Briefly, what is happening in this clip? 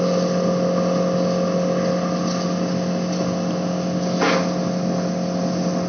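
Steady background hum of room and equipment noise.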